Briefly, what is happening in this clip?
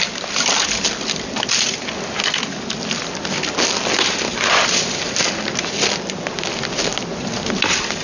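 Pine boughs being snapped and torn off a tree by hand: irregular sharp cracks of breaking twigs coming in clusters, with needles rustling between them.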